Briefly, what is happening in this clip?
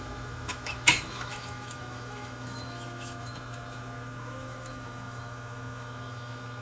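Scattered small clicks, taps and rattles of fingers and a small screwdriver handling parts and wiring inside an opened Pioneer CTF500 cassette deck's chassis, over a steady electrical hum.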